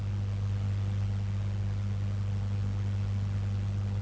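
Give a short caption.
Steady low electrical hum with an even hiss, unchanging throughout and with no other events.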